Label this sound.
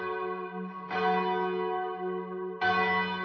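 church bell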